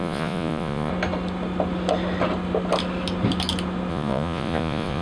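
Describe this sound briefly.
Pliers gripping and working the drilled-out remains of a rivet out of a steel dog-proof raccoon trap: scattered small metal clicks and scrapes.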